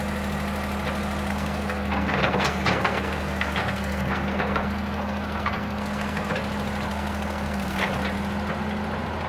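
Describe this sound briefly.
John Deere 892E LC hydraulic excavator's diesel engine running steadily.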